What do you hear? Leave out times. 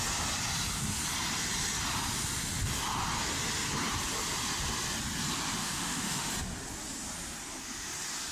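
A few light knocks and scrapes.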